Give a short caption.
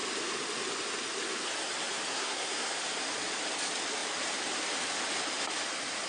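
Hot water poured from a stainless steel camp kettle into a carved wooden kuksa cup, over a steady rushing hiss.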